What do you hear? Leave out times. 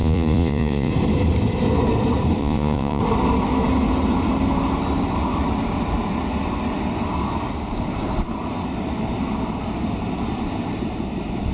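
Regional passenger train passing along the platform.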